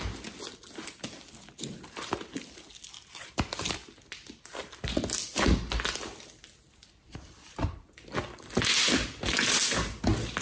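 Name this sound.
slime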